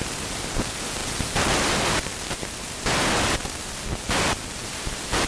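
Hiss and static with three short louder bursts of noise and a few faint clicks.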